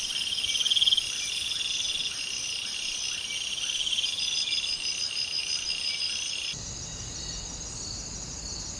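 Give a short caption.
Woodland insect chorus picked up by trail-camera microphones: rhythmic high-pitched chirping.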